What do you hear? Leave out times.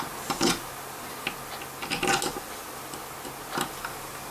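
Scattered light clicks and taps of small plastic parts and screws being handled while a plastic prop guard mount is fitted to a drone's motor arm.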